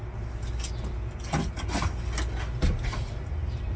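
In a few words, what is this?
tool handling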